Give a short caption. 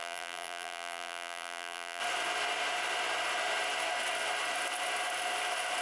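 Perforated-basket oil centrifuge running at full speed, its electric motor spinning the aluminium bowl: a steady whir with a constant whine held at one pitch.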